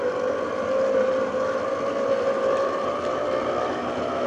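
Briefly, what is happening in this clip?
Electric stand mixer running, its beater working butter into a bowl of cocoa and flour: a steady motor whine that creeps slowly higher in pitch.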